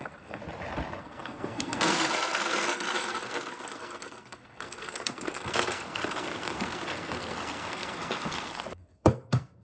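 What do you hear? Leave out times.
Dry cat kibble poured from a large bag into a plastic storage container.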